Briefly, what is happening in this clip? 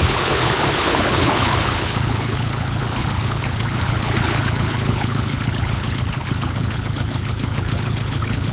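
1987 Mariner 30 hp two-stroke outboard, throttled back from speed and running steadily at low revs as the boat slows.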